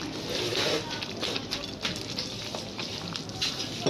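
Spinach gravy sizzling and bubbling in a frying pan as sweet corn kernels are tipped in, with scattered pattering ticks and a sharper knock near the end.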